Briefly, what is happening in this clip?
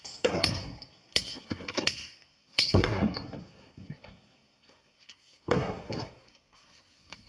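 A steel pry bar striking and chiselling at a boulder.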